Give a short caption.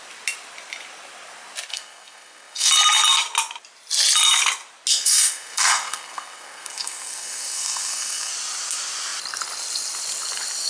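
Kitchen work.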